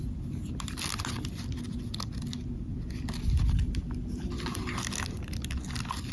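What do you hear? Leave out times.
Hands handling a small plastic action camera and its packaging: scattered clicks and taps, rustling and crinkling plastic, and several low thumps.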